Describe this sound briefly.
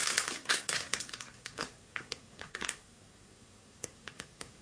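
Plastic packaging of a multipack of fruit ice sticks crinkling as it is handled and turned.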